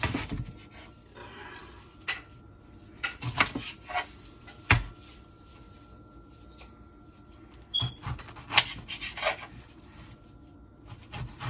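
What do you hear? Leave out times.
Kitchen knife sawing through a pineapple's tough rind and flesh on a cutting board, in irregular bouts of rasping cuts with sharp knocks as the blade meets the board.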